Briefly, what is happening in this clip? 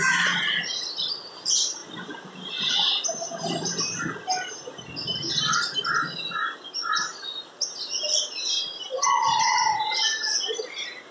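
Small birds chirping over and over in quick short notes, with a few short low sounds underneath.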